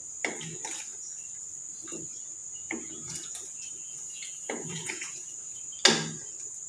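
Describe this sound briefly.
Wooden spatula stirring curry in a metal wok, knocking and scraping against the pan at irregular intervals.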